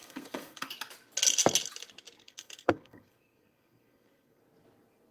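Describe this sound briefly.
Crackling, crunching and rustling of potato chips being pressed onto sandwiches on a counter.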